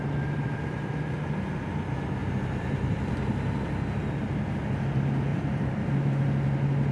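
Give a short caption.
2002 MCI D4000 transit coach's Detroit Diesel Series 60 engine running under way, heard from the rear of the bus. Its steady drone swells and eases in stretches, with faint high whines rising and falling a few times.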